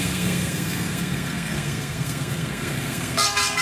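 A motor engine running steadily with a low hum, amid traffic noise. About three and a half seconds in, a brief steady high tone sounds for about half a second.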